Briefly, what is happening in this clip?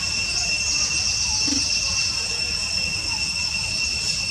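Insect chorus: a steady, continuous high-pitched drone holding two even tones, over a low background rumble.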